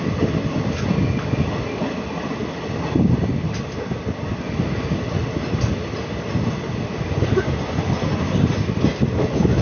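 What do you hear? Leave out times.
Moving passenger train's coach wheels clattering along the track over a steady rumble, heard from an open coach window.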